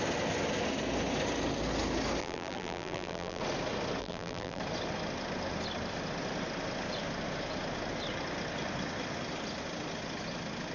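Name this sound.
bus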